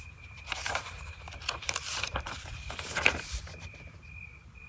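Paper workbook pages rustling as the book is handled and opened, in a few soft bursts between about a half and three and a half seconds in. Under it, a faint high chirp repeats about twice a second.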